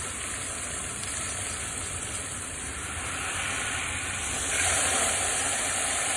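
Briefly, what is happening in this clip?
Water from a garden hose spray nozzle splashing steadily onto wet river stones and into a pot of water.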